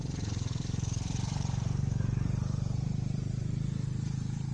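A small motorcycle engine running close by with an even, steady pulse. It grows louder to about one and a half seconds in, then eases off as it passes.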